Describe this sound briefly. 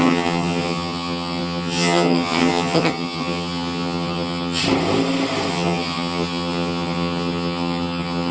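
Truck engine heard at the exhaust tailpipe, idling steadily and revved in short blips.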